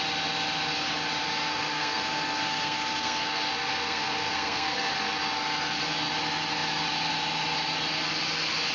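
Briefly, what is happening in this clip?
Electric motor belt-driving a grain grinding mill, running steadily with a constant whine and mechanical hiss.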